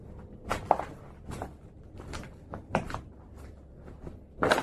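Footsteps over a debris-strewn floor: a handful of irregular steps and scuffs, the loudest near the end.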